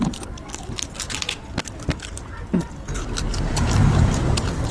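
Cooked crab shells cracking and crunching as the crab is broken apart by hand and bitten, a run of sharp clicks and snaps with one louder crack about two seconds in. A low rumble swells in the second half.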